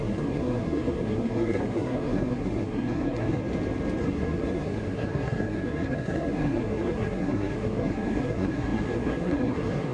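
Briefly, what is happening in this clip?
Airbus A320's IAE V2500 turbofan engines heard from inside the cabin over the wing: a steady loud whine with a high tone over a deep rumble as the airliner rolls on the runway for takeoff.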